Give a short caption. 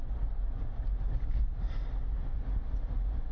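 Steady low rumble of a truck's engine and road noise heard inside the cab while driving.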